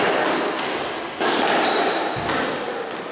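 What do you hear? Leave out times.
Squash rally: the ball is struck by racquets and smacks off the court walls again and again at an uneven pace, with short, high squeaks from shoes on the wooden floor and echo from the enclosed court.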